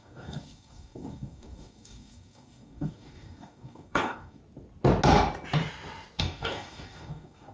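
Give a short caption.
Plastic interior trim panel of a C8 Corvette being pried up by hand, with a string of sharp knocks and clicks as its retaining clips let go and the panel shifts.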